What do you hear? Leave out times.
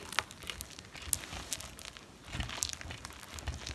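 Hands kneading, pressing and pulling sticky homemade slime on a tabletop, giving a faint, irregular run of small crackles and sticky clicks.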